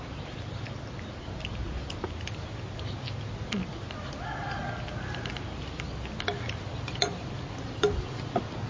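A metal spoon clicks and scrapes against a ceramic bowl several times, the sharpest clicks in the second half, with an animal call about a second long in the background near the middle.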